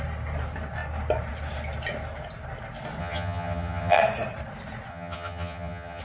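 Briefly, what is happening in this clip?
Canned milk pouring into a plastic mixing bowl and being stirred with a silicone spatula: faint liquid sounds and soft scraping with small scattered taps.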